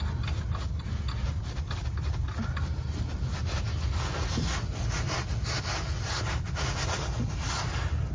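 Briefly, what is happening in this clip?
Metal lug nut being spun by hand down a wheel hub stud.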